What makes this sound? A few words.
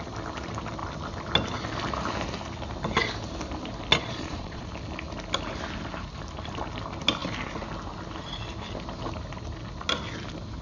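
simmering curry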